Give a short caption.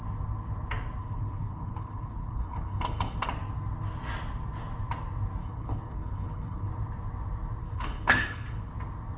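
Steady low hum of shop background with scattered light clicks and knocks from tools and a hub bearing bolt being handled.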